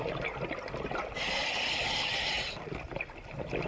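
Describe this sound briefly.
Scuba diver breathing underwater through an open-circuit regulator.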